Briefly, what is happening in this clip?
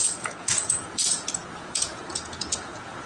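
Metal peso coins clinking and clicking against each other as they are picked from a pile and stacked in the hand: irregular sharp clinks.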